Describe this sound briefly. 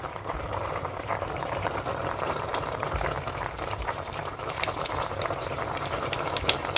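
Liquid simmering and bubbling steadily in a pan on the stove.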